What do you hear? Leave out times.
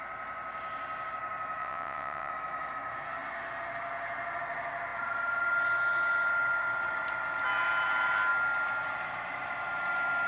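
A model SD80MAC diesel locomotive running along the layout track, a steady droning engine sound that grows louder as the train approaches.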